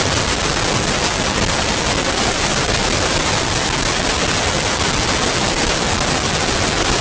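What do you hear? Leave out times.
Steady, loud hiss like static or white noise, even throughout and strongest in the high end, with nothing else heard over it.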